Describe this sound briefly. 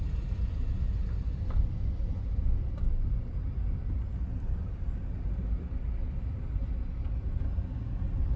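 Steady low rumble of a car's engine and tyres heard from inside the cabin while driving.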